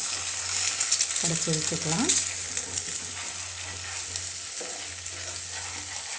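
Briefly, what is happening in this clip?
Eggs sizzling in hot oil in a nonstick frying pan while being scrambled with a spatula.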